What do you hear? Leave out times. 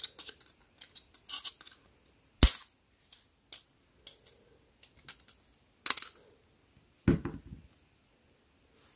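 Scattered small clicks, taps and scrapes from handling the plastic base and wheels of a diecast toy car, with three sharper clicks and one duller knock among them.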